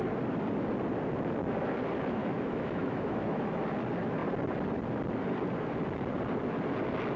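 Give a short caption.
RAF search-and-rescue helicopter close by, a loud steady rotor and engine noise with wind on the microphone.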